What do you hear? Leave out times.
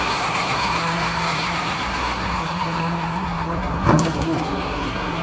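A 2016 International DuraStar 4400 rollback truck's diesel engine idling with a steady hum.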